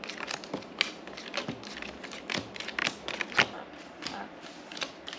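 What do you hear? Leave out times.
Playing cards being dealt and laid down one by one on a wooden table: a run of irregular light clicks and slaps.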